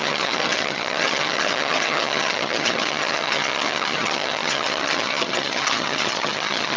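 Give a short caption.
An 1891 Ireland straight-line drag saw running, its reciprocating mechanism driven by a belt from a small tractor engine, with a fast, even mechanical clatter that keeps a steady level throughout.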